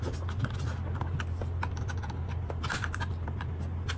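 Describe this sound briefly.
Irregular sharp plastic clicks, snaps and taps with rustling in between, as a DJI Mini 3 Pro drone's plastic shell and parts are handled and pried apart by gloved hands. A steady low hum runs underneath.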